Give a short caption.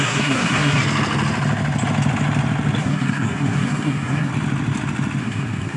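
Single-cylinder diesel engine of a two-wheel walking tractor running steadily under load while ploughing, gradually growing fainter as it moves away.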